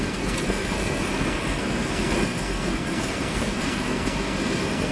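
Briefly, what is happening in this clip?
Freight cars of a mixed manifest train (boxcars, tank cars, covered hoppers) rolling steadily past close by: a continuous rumble and rattle of steel wheels on the rails.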